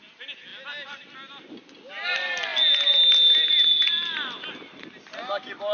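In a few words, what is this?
shouting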